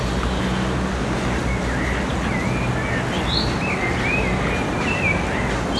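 Outdoor ambience: a steady low background hum with faint, short, high bird chirps scattered throughout.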